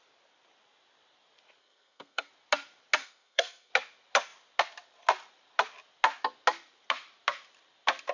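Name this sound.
chopping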